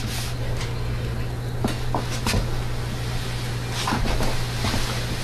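Household iron being pushed along a folded fabric strip on an ironing board, with a few light knocks and taps as the iron and hands move, over a low steady hum.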